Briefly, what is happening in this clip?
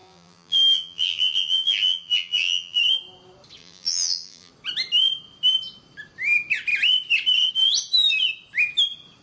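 Oriental magpie-robin singing.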